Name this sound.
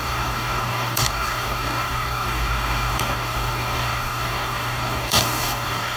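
computer mouse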